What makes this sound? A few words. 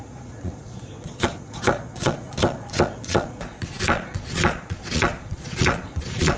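knife chopping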